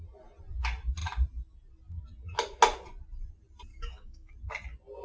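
Small metal clicks and taps as a metal clamp plate and its machine screws are handled and started by hand: a close pair about a second in, a louder pair near three seconds, then a few lighter ticks.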